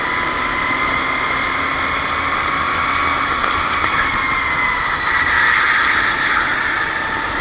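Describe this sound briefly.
Go-kart engine running hard. Its pitch climbs slowly and falls several times as the kart speeds up and slows.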